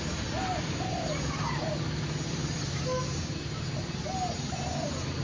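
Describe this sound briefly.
Zebra doves (perkutut) cooing.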